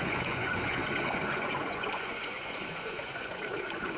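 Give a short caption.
Scuba diver breathing underwater through a regulator.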